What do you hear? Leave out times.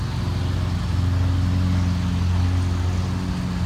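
Jeep Wrangler engine idling steadily, an even low hum.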